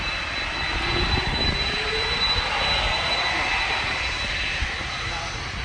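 Twin turbofan engines of a Boeing 767-300 running as the jet rolls for departure: a steady rumble with a high whine. A tone rises in pitch between about one and three seconds in.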